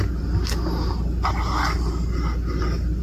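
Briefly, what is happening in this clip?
Fountain pen flex nib scratching faintly across paper in many short strokes while writing cursive, over a steady low hum.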